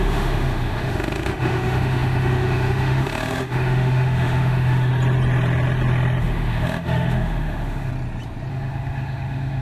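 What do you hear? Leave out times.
John Deere 5036D tractor's three-cylinder diesel engine running steadily under way on rough ground.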